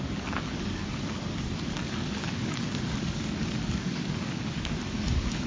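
Steady rain falling, with scattered sharp ticks of individual drops.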